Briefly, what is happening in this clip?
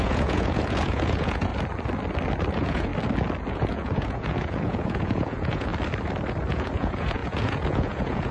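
Heavy wind buffeting the microphone of a sport motorcycle moving at speed, with road and engine noise blended underneath.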